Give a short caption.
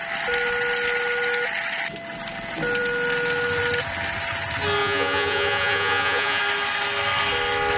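Model railway level-crossing alarm sounding its two-tone warning.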